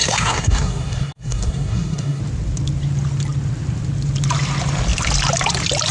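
Shallow seawater trickling and lightly splashing, cut off briefly about one and a half seconds in, then splashing more busily from about four and a half seconds in.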